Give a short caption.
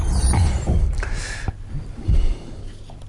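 Handling noises from a person at a whiteboard.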